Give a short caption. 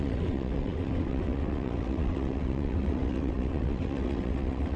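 Freight train of covered hopper cars rolling past, a steady loud rumble of steel wheels running on the rails.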